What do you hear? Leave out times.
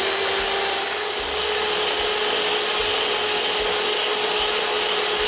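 Electric hand mixer switched on.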